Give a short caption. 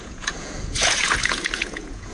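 Water sloshing and splashing around a landing net held in the water beside a kayak with a caught fish in it, with a few short sharp splashes and knocks.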